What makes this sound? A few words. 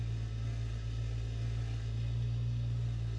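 motor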